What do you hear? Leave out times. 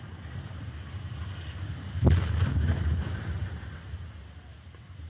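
Demolition of a tall industrial chimney: a low rumble.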